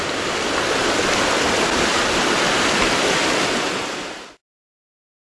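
Steady rush of a swollen mountain stream running in high water, which fades out to silence about four seconds in.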